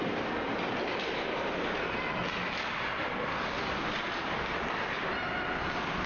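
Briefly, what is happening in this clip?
Ice-hockey rink during play: a steady din of spectators shouting.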